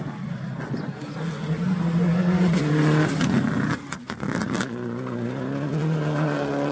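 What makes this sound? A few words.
rally car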